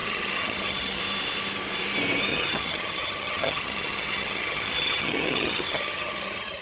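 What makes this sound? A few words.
machine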